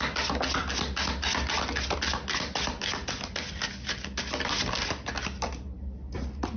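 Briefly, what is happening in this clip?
A tarot deck handled and shuffled by hand.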